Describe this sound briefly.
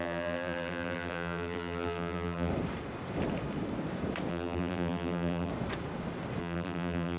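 An emergency vehicle's siren wailing.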